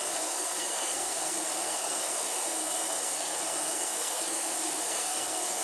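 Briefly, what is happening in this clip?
Chicago Electric portable band saw, mounted in a wooden stand, running steadily with a motor whine and blade hiss as a metal bar is fed into the blade on a first test cut.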